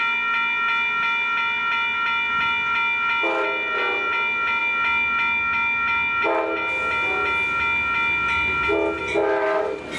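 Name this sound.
train horn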